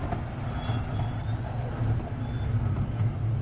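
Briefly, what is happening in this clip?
Casey Jr. Circus Train ride cars rolling along narrow-gauge track, a steady low rumble throughout.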